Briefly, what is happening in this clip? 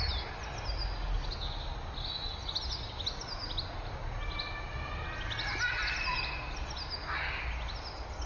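A chorus of small birds chirping and singing, with many short, overlapping calls throughout.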